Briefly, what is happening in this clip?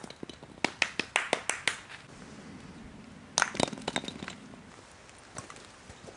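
Wooden kubb batons striking wooden kubb blocks and knocking them over. Three bursts of sharp wooden clacks and clatter, each opening with a loud hit.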